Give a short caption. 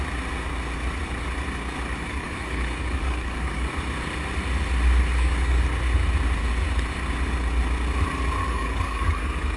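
Go-kart engine running at speed, heard from the driver's seat, its pitch rising and falling through the corners. A heavy, steady low rumble of wind on the microphone runs under it.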